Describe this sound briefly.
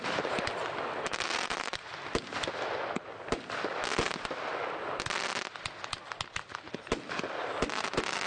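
Vuurwerkvisie 'Modern Mayhem' fireworks cake firing.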